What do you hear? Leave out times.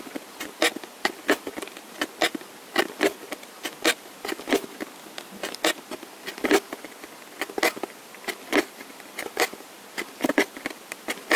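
Embroidery needle punching through fabric and the thread drawn after it, stitch after stitch in long-and-short stitch.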